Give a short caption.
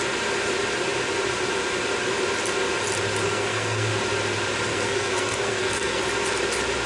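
A small metal pick scraping and ticking against a removed EGR valve, working built-up carbon out of its ports, over a steady background hum.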